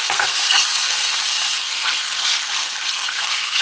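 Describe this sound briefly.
Red sauce sizzling in a hot saucepan over garlic fried in oil.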